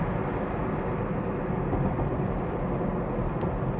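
Steady road and engine noise of a car driving at around 30 mph, heard from inside the cabin, with a low rumble and even tyre hiss.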